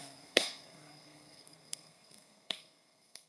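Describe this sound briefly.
Campfire crackling: wood in the fire giving sharp, irregular snaps and pops, about seven of them, a couple louder than the rest.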